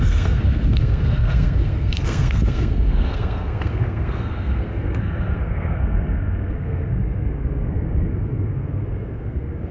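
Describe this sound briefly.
Wind rumbling on a phone microphone outdoors while walking, with a few short knocks from footsteps and handling.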